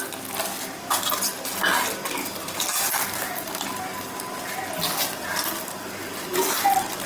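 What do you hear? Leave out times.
Plastic cling film crinkling as it is stretched over a steel mixing bowl and pressed down around the rim, in soft, irregular crackles with a few sharper ones.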